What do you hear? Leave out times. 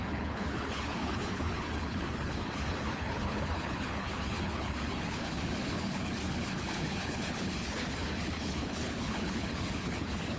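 Freight train cars rolling past at steady speed, a continuous rumble and clatter of wheels on the rails.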